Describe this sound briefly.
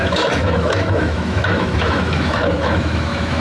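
Heavy diesel engines of a Hitachi excavator and a dump truck running steadily.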